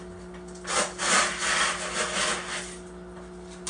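Gritty bonsai soil of pumice and lava rock scraping and rattling as it is scooped and shifted by hand in its container, a rasping scrape of about a second and a half that starts about a second in.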